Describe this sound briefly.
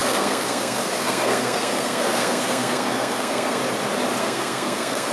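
Steady rain falling.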